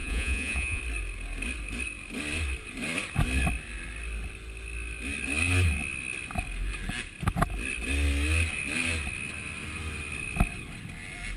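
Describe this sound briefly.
KTM 300 two-stroke dirt bike engine revving up and down as it is ridden over rough ground, with sharp knocks and clatter from the bike over bumps.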